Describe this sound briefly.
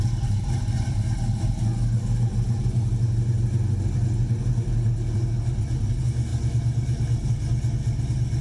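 1967 Ford Mustang with Holley Sniper fuel injection, heard through its JBA exhaust system.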